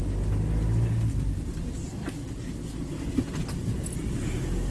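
Car engine and tyre rumble heard from inside the cabin while driving, a steady low drone with a couple of faint clicks near the middle.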